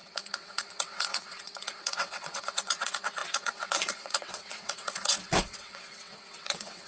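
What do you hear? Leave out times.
Small plastic parts of a Philips AquaTouch shaver head clicking and rattling as they are pried and handled with a small screwdriver: scattered light clicks and taps throughout.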